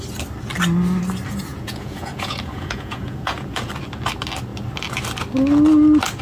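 Hands handling a cardboard album case on a wooden table, giving a few light taps and rustles. Two short hummed voice sounds, about a second in and near the end, are the loudest moments, over a steady low hum.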